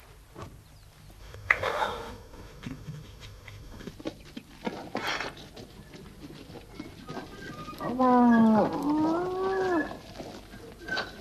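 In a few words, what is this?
farm animal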